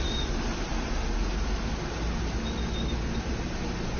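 Vehicle ploughing through deep floodwater: a steady loud rush and splash of its bow wave, with a low engine rumble underneath.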